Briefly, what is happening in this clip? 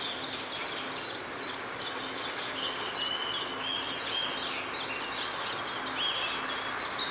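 Outdoor ambience of many small birds chirping and singing throughout, over a faint steady hum, with a couple of soft swells of rushing noise.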